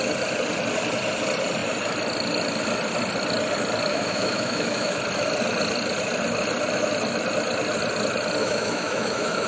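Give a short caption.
Waste-oil furnace burner running, the used motor oil atomised into the firebox by a compressed-air spray gun: a loud, steady rushing noise of air jet and flame that holds even throughout.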